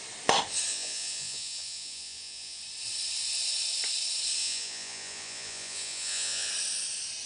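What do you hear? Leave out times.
Air-powered sealant gun hissing as it squeezes out a bead of Sikaflex polyurethane sealant.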